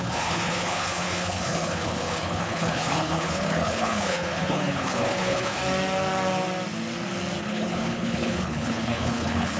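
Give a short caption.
Several four-cylinder demolition derby cars' engines revving hard, their pitches rising and falling over one another.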